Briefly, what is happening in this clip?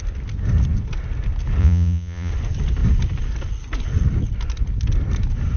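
Wind buffeting the microphone of a camera riding on a mountain bike descending a dirt singletrack, a steady low rumble. Over it come scattered clicks and rattles from the bike and its tyres rolling over loose stones and dirt.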